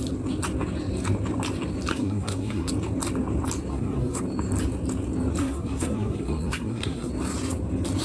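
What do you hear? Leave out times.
Chewing and lip smacking of a person eating rice and curry, with many quick mouth clicks.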